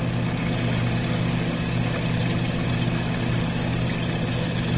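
Kitchen faucet running steadily into a pot of dried navy beans, filling it with water, over a steady low hum.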